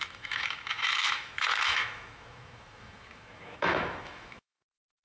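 Small metal jewellery parts clinking and rattling in a plastic compartment organiser box as fingers pick through them, in a few short bursts, then one sharp click about four seconds in.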